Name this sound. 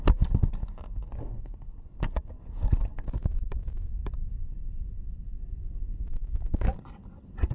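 motorcycle engine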